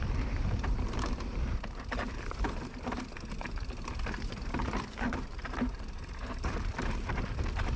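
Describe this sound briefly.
Wind rushing over the microphone, with the rattle and knocks of a mountain e-bike descending a rough, broken trail at speed.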